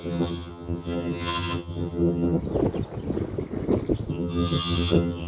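Lambs bleating: two short, high-pitched bleats, one about a second in and another about four and a half seconds in, over a low background rumble.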